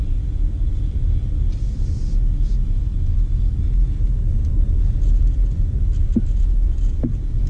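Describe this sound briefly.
Car interior road noise: a steady low rumble of the car's tyres and engine on a dirt road, with a few faint clicks over the bumps.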